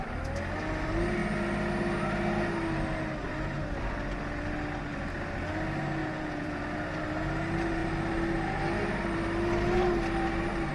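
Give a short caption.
Komatsu WA40 mini wheel loader's diesel engine running steadily under work while it pushes snow with its bucket.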